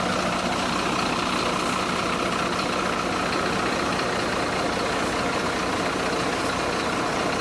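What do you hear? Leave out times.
Engines of parked emergency vehicles, fire trucks and an ambulance, idling steadily at the roadside.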